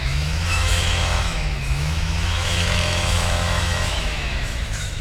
two workers operating a weed-whacker, removing dense bushes from a concrete water canal. (Roland r-07)
województwo wielkopolskie, Polska, 22 October, 11:38